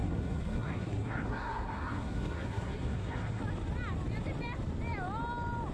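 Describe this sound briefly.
Auto-rickshaw running under way, a steady engine-and-road rumble with wind buffeting the microphone. Over it, women's voices call out several times in long, wavering tones.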